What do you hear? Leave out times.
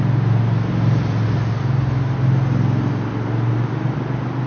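City street traffic noise, with a heavy vehicle passing.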